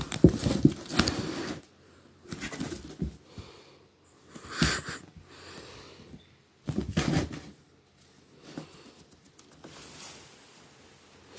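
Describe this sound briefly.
A playing cat scuffling against a person's jacket sleeve.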